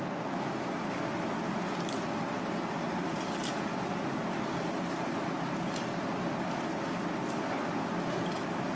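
A long kitchen knife slicing a fillet off a whole fish on a cutting board, with a few faint clicks and scrapes as the blade works along the bones and scales, over a steady background noise.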